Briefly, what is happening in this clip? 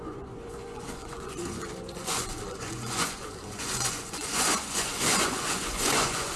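Card packaging being handled and torn open.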